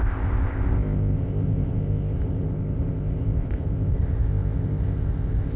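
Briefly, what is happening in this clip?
Road and wind noise of a Subaru Outback driving, heard from inside the cabin.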